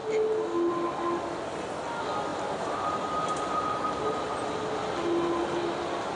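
Indoor shopping-mall atrium ambience: a steady hubbub of noise, with a few faint held tones drifting in and out.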